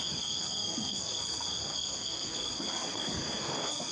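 Continuous chorus of night insects: an even high trilling held on a few steady pitches, with a few faint knocks and a short rustle near the end.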